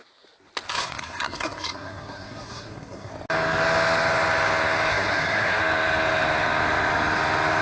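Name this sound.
snowmobile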